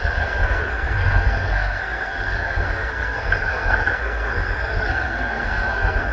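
Electric multiple-unit commuter train passing close by: a steady high whine over a heavy low rumble of wheels on the rails, loudest a second or two in.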